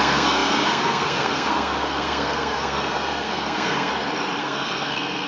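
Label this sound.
train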